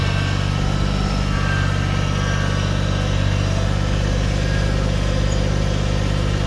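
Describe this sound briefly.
Kubota BX25D compact tractor's three-cylinder diesel engine running steadily at low speed while the tractor tows a travel trailer on its three-point hitch.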